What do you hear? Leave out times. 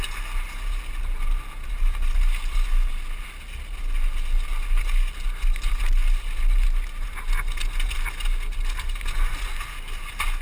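Wind buffeting the microphone of a rider-worn camera on a downhill mountain bike descent, over the rattle of the bike and its tyres on rocky dirt.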